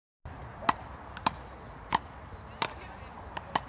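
Frescobol rally: a ball knocked back and forth between two paddles, a sharp knock about every two-thirds of a second, with a couple of quick double knocks. The sound starts suddenly about half a second in, after silence, over steady outdoor background noise.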